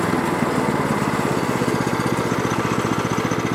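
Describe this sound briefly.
Small gas engine of a Woodland Mills HM122 portable band sawmill running just after starting, its speed shifting as the throttle is opened and eased back.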